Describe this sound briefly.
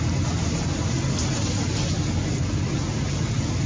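A steady low rumble, with a few faint ticks above it.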